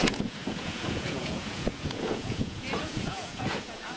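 Wind buffeting the microphone, with faint voices of people talking in the background; a short burst of noise at the very start.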